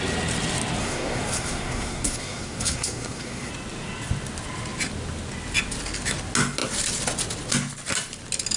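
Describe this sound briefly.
Paper strips rustling as they are handled.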